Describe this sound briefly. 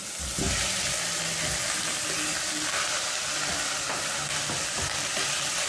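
Garlic and onion sautéing in hot oil: a steady sizzle, with a cooking utensil scraping and clicking against the pan as it is stirred.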